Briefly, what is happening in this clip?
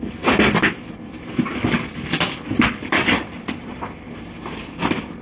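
Glossy gift-wrapping paper crackling, crumpling and tearing as it is pulled off a large box, in irregular bursts with short pauses between.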